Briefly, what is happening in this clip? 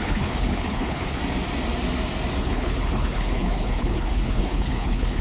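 Heavy diesel machinery at work: Caterpillar wheel loaders and a loader-mounted Larue snow blower running steadily.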